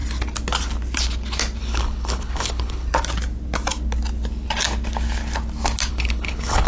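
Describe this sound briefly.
Clear plastic binder pocket pages crinkling and rustling as business cards are slid into the sleeves and handled, an irregular run of short crackles with a few sharper clicks.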